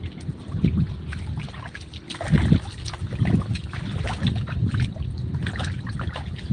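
Feet wading through shallow tidal water: irregular sloshing and splashing with low thuds, a stronger surge about two and a half seconds in.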